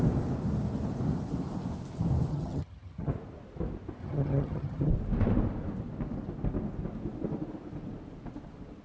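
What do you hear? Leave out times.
Thunder rumbling over the hiss of rain.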